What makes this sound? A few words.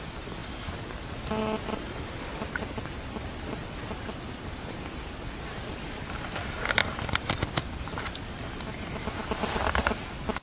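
ambient noise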